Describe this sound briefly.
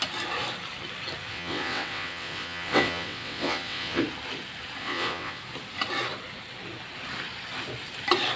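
A perforated metal spatula scraping and clacking irregularly against a wok while tempeh fries in a thick sweet-spicy sauce, over a steady sizzle.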